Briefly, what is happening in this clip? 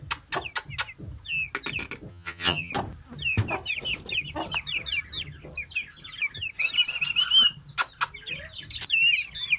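Young Aseel–Shamo cross chickens peeping continuously, many short, high, falling calls overlapping, with scattered sharp knocks.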